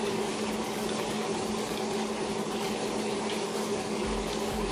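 Food cooking on a gas stove: a steady simmering hiss over a constant low hum, with a few light clicks of a utensil in the pan.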